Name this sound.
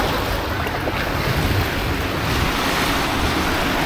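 waves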